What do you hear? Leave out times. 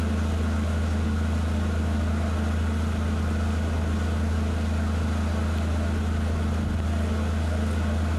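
Steady low drone of a cargo barge's diesel engine running, an even, unchanging hum.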